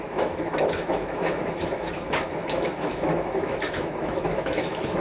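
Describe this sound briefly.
Scattered light clicks and taps from hands handling a layered sponge cake on a cake stand, over a steady low background rumble.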